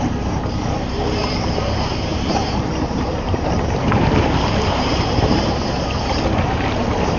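Steady drone of a charter boat at sea: the engine running at idle with wind noise on the microphone.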